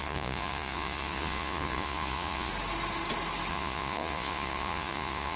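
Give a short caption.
Side-loading garbage truck idling steadily while its automated arm grabs, lifts and tips wheelie bins into the hopper, with a few clunks.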